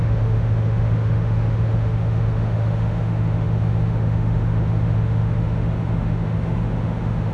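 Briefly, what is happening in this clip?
Low, steady drone of a ship's diesel engine across the water, with a light wash of wind and water noise.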